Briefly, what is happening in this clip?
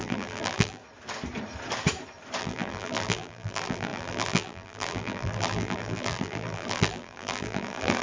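7 hp Waterloo Boy Type K hit-and-miss stationary engine running. It gives a steady run of sharp beats, with louder firing strokes falling irregularly among quieter ones.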